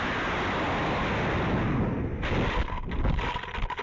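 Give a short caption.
Estes E12-4 model rocket motor firing at liftoff.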